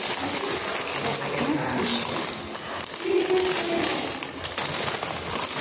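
Paper wrapping and a paper bag crinkling and rustling as a sandwich is unwrapped by hand, a dense run of small crackles, with some speech mixed in.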